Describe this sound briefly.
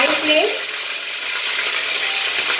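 Mutton chunks frying in oil in a non-stick kadai on a gas burner, with a steady sizzle and crackle.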